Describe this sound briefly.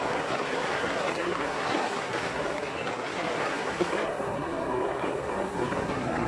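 Steady rush of wind on the microphone and churning wake water behind a motorboat running at towing speed.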